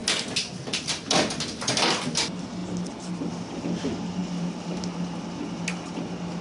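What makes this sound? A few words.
hail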